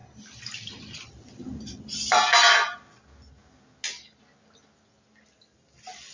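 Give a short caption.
Liquid poured from a steel bowl into a steel kadai of curry.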